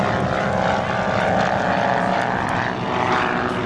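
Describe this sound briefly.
Northrop N9MB flying wing's two pusher-propeller engines running steadily as it flies past overhead, a continuous engine-and-propeller drone.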